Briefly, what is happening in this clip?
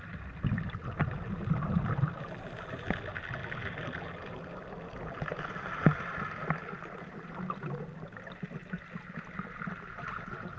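Scuba diver's regulator breathing heard underwater.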